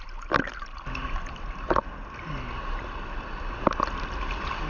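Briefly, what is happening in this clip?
Seawater splashing and gurgling around a camera held at the surface and dipping in and out of the water.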